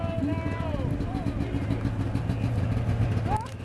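Low steady engine hum of a slow-moving police vehicle passing close by. A person's long high call is held for about a second at the start, then falls away, and a short rising voice comes near the end.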